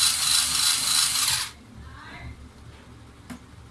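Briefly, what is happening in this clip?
Small cordless electric screwdriver running in bursts as it backs screws out of a laptop's bottom case: two short pulses.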